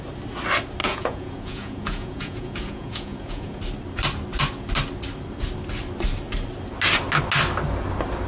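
Kitchen knife tapping and chopping on a plastic cutting board, mincing garlic, onion and oregano leaves: scattered sharp knocks, with a louder clack about seven and a half seconds in.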